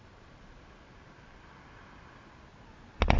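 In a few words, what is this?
fishing rod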